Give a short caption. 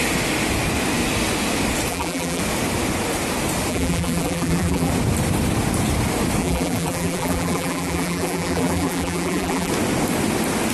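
Steady outdoor background hiss with no distinct events.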